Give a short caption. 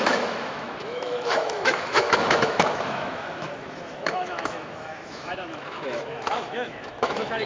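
Skateboard wheels rolling on a concrete floor.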